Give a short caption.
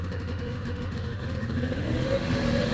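1993 Polaris Indy XLT snowmobile's three-cylinder two-stroke engine idling steadily just after a semi-cold start.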